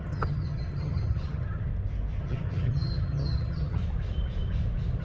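Birds chirping in the background, several short high calls, over a steady low rumble.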